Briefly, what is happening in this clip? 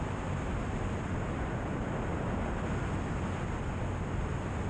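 In-flight wind rush over a wing-mounted camera, with the steady drone of a light aircraft's propeller engine underneath.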